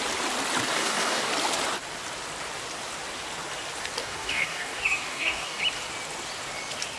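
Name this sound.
stream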